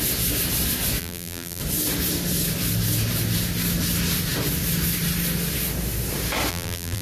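A chalkboard duster wiped across a chalkboard in quick back-and-forth strokes, a steady scrubbing hiss, starting with a brief knock as the duster meets the board.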